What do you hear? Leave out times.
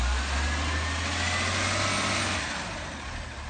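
Diesel engine of a side-loader garbage truck running as it drives along and pulls in beside the bins.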